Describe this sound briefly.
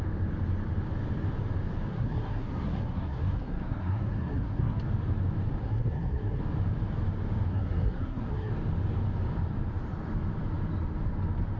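Steady low rumble of motor vehicles.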